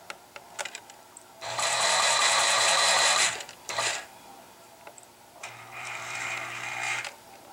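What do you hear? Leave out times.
Model railroad layout running, with scattered small clicks and rattles.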